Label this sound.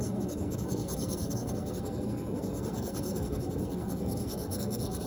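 pencil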